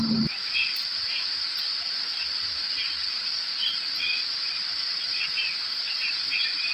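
Steady, high-pitched insect drone in the background with scattered faint chirps; a low hum cuts off about half a second in.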